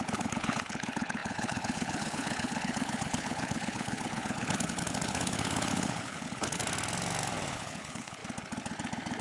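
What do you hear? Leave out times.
Kohler Command 25 hp V-twin engine running loud through a homemade muffler while driving a boat propeller, with rapid, even firing pulses.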